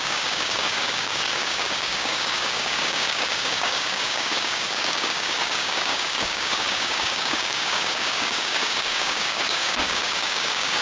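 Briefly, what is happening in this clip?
Heavy rain falling steadily, an even dense hiss with a few sharper single taps scattered through it.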